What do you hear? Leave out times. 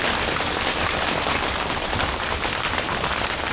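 Rain falling on the canvas roof of a wall tent, heard from inside as a steady hiss sprinkled with small ticks.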